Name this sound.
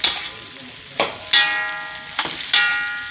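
wok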